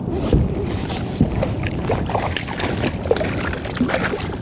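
A hooked fish splashing and thrashing at the water's surface beside a kayak as it is brought alongside and grabbed, with irregular splashes and a couple of sharp knocks about a half and one and a half seconds in.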